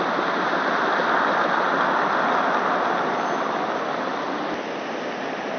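Steady outdoor ambient rushing noise with no distinct events, easing slightly near the end.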